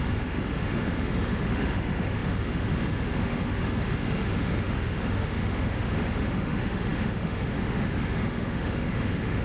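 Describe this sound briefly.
Helicopter engine and rotor noise heard from inside the cabin: a loud, steady drone with a faint steady high whine.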